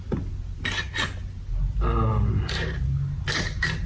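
Hand tools (screwdrivers and pliers) clicking against each other and rubbing as they are handled and slid back into the pockets of an electrician's tool belt pouch: several light, separate clicks.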